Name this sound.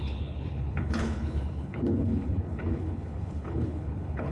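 footsteps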